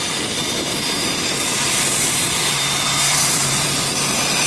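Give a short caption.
Boeing 737-700's twin CFM56-7B turbofan engines at takeoff thrust: a continuous, steady jet roar through the takeoff roll and climb-out.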